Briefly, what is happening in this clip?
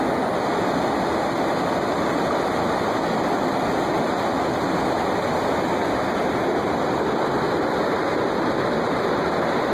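Shallow mountain river rushing steadily over a rocky bed, an even, unbroken sound of flowing water.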